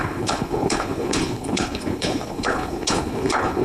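Stone pestle pounding green chillies in a small stone mortar, a steady rhythm of knocks a little over two a second as the chillies are crushed into a coarse paste.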